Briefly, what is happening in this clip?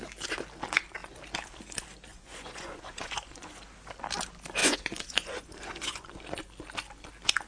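A person eating close to the microphone.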